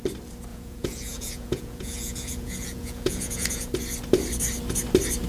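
Dry-erase marker writing on a whiteboard: short, irregular squeaks and scratches as the letters are stroked.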